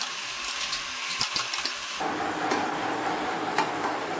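Spring rolls deep-frying in hot oil: a steady sizzle with many sharp crackling pops. About two seconds in the sizzle suddenly changes to a steadier, fuller hiss with only an odd pop.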